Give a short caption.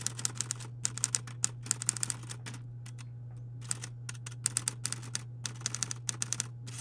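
Keystrokes of typing, rapid irregular clicks in runs broken by short pauses, over a steady low hum.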